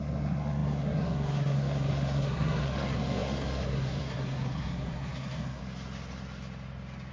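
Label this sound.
truck engine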